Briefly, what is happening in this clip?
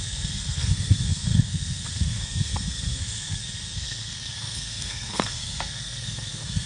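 Outdoor ambience: a steady, high-pitched insect drone.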